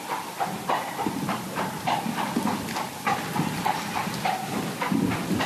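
Hoofbeats of a horse cantering and jumping a show-jumping course on arena footing: a quick, uneven run of hoof strikes with some heavier thuds.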